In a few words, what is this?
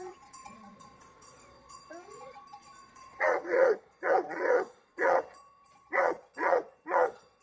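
dog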